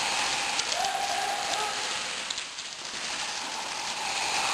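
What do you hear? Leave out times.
Airsoft guns firing in rapid bursts, a dense mechanical clatter.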